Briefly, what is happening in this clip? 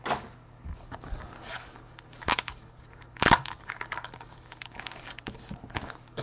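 Handling noise from gloved hands working with trading cards and their packaging on a table.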